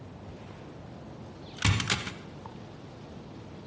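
A metal pistol dropped onto hard ground, landing with a sharp clack and then clattering twice more as it bounces, about two seconds in.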